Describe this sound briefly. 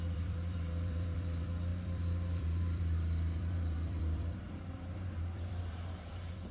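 Komatsu PC210 hydraulic excavator's diesel engine working under load while digging, swinging and dumping sand.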